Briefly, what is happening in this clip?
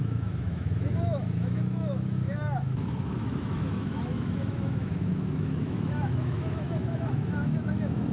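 Busy road traffic at close range: a steady low drone of motor scooter and car engines passing by, with people's voices talking over it.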